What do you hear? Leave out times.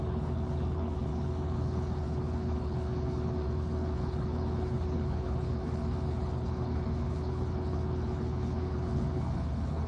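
Cabin noise of a Bombardier Dash 8 Q200 in flight, heard beside the wing.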